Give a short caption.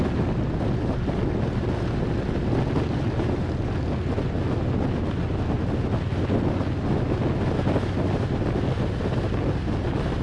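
Harley-Davidson Road Glide's V-twin engine running steadily at cruising speed, with wind rushing over the microphone.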